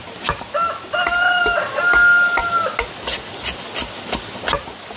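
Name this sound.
tool strikes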